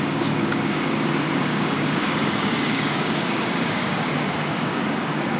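2020 Hyundai Palisade's 3.8-litre V6 idling steadily, a constant low hum with outdoor background noise.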